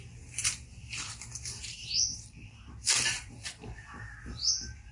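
Three short, high chirps, each rising quickly in pitch, about two and a half seconds apart. Between them are soft rustling and crackling from a disposable diaper being fastened, with one sharp crackle, the loudest sound, about two and a half seconds in.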